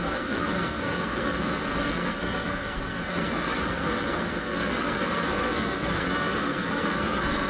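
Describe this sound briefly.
Motorcycle riding along a highway.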